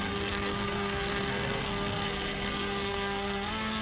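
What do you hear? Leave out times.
Multiplex EasyStar RC plane's electric motor and pusher propeller buzzing steadily, heard from a wing-mounted camera with wind rushing over the microphone.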